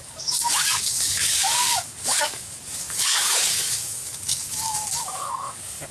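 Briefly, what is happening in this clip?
Hens clucking softly, with a couple of short calls, between bursts of rustling in dry leaves and litter.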